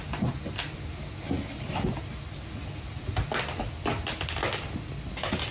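Irregular light knocks, scrapes and rustles of cardboard as a cat moves about inside a large cardboard box.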